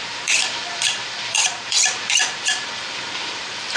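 Metal spoon and fork clinking against a glass salad bowl while tossing sliced endive with crumbled Roquefort: about a dozen light, irregular clicks.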